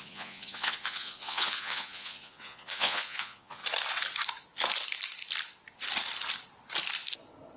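Plastic cling film crinkling in a string of irregular sharp bursts as it is stretched over a pan of shaped brioche dough and pressed down around the rim, covering the dough to rise. The crinkling stops shortly before the end.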